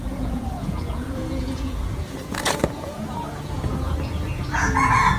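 A chicken calls near the end over faint background, with one sharp tap about two and a half seconds in.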